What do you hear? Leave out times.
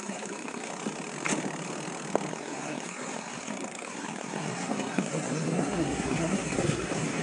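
Mountain bike riding over a leaf-covered forest trail.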